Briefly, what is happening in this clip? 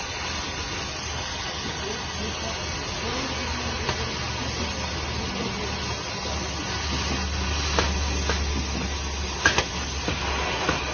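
Gas-cutting torch hissing steadily as its flame cuts out a broken leaf-spring centre bolt seized in a truck's axle housing.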